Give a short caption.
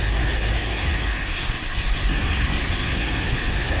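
Racing go-kart's motor heard from an onboard camera, its pitch rising as the kart speeds up and falling again into the corners, over a steady rush of wind and tyre noise.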